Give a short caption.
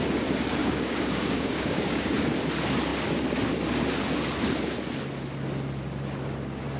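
A boat's engine running with a steady hum at sea.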